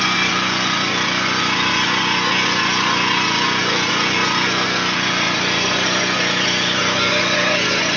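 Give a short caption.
Pressure washer's engine running steadily, with the hiss of its high-pressure water jet spraying a metal-sided wall.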